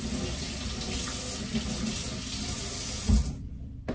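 Kitchen faucet running into the sink as green onions are rinsed under it, with a dull thump about three seconds in; the water shuts off just after.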